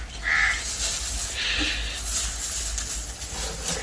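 A bird cawing twice, about a second apart, harsh calls over a steady low rumble.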